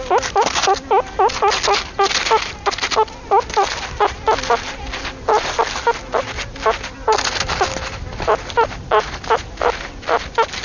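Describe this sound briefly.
Meerkats calling.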